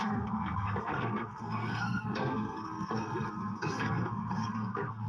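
Wheeled mini excavator's diesel engine running steadily while the bucket works the ground, with several sharp knocks and scrapes spread through.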